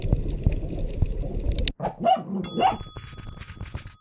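Muffled underwater noise of a scuba dive, a low rumble with scattered clicks and bubbling, which cuts off abruptly about halfway. A few short loud sounds follow, then a ringing chime-like tone.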